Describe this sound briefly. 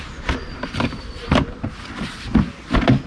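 Plastic grass-collection box of a Flymo Speedi-Mo 360C lawnmower being put together by hand: a string of plastic clicks, knocks and rattles as the grey lower half is fitted onto the red top frame.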